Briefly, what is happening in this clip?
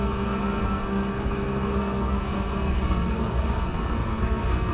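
Snowmobile engine running at a steady cruise, heard from on board.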